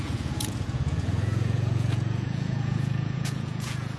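Snowmobile engine running close by, a low drone that grows louder about a second in and eases off toward the end, with a few light clicks over it.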